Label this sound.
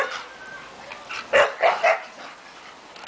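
dog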